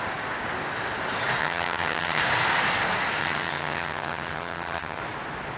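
Steady hum of city traffic, swelling as a vehicle passes about one and a half to three and a half seconds in, then easing off.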